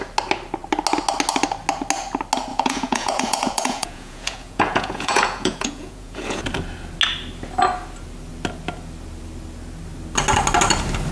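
A metal spoon stirring briskly in a glass of espresso, a fast run of ringing clinks. Then scattered clinks and knocks as ice cubes are spooned into the glass. About nine and a half seconds in, a small electric frother whirs steadily for about three seconds, whipping the cream topping, and cuts off sharply.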